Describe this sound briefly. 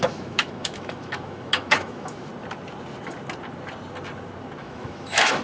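Ratchet wrench with a 3/4-inch socket working the rusted nut off a steering tie rod end stud: scattered metallic clicks and scrapes.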